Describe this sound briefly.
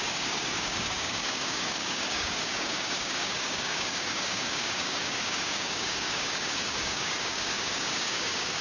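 Waterfall running: a steady, unbroken rush of falling water.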